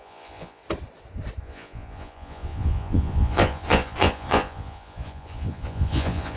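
Four quick, sharp strikes about a third of a second apart, about midway through, as 30-pound felt paper is fastened around a window opening. Fainter knocks and handling noise come before and after.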